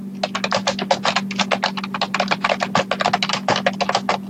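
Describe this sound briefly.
Typing on a computer keyboard: quick runs of keystrokes broken by short pauses, over a faint steady low hum.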